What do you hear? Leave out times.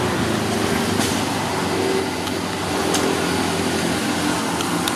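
A steady low drone of an engine running, with a few faint clicks.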